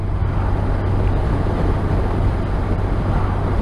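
Touring motorcycle cruising at speed: a steady low engine drone under constant wind and road rush.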